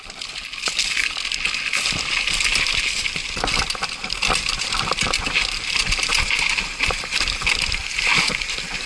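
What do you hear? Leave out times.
Trek Superfly mountain bike riding down a loose dirt singletrack.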